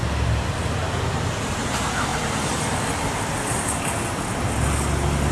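Diesel freight locomotive running at low throttle as it creeps forward, a steady low engine rumble that eases in the middle and grows stronger again about four and a half seconds in.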